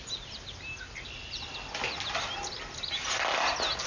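A brief rustle of paper about three and a half seconds in as a hardcover picture book is turned and its page flipped, over faint, scattered high chirping in the background.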